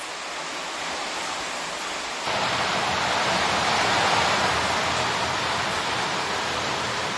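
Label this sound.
simmering curry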